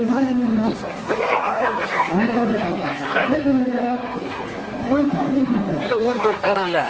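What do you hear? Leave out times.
Chatter: several voices talking and calling out over one another, with no single speaker standing out.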